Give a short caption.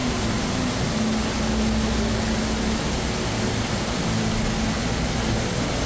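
Steady, even rushing of artificial waterfalls pouring into a large indoor aquarium tank.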